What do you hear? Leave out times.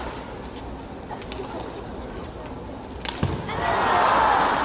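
A badminton rally.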